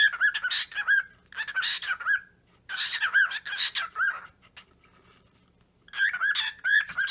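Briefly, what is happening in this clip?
Cockatiel chirping and chattering in repeated bursts of short pitched calls, with pauses between the bursts.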